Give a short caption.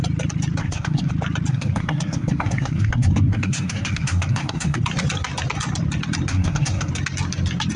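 Quick, even hoofbeats of a keg-shod stallion singlefooting on a gravel road, the four-beat gait of the breed. Under them runs the low, steady hum of a car engine keeping pace alongside, its pitch shifting now and then.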